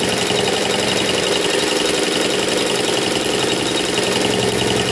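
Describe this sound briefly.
Industrial straight-stitch sewing machine running steadily, stitching a safety seam through EVA foam and lining fabric.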